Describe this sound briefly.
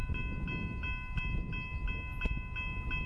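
Freight train diesel locomotive horns over the low rumble of the locomotives.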